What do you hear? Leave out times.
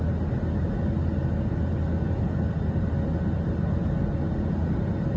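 Jet airliner cabin noise from a window seat over the wing during the climb after takeoff: a steady, loud rumble of the engines and airflow with a few faint steady hum tones, unchanging throughout.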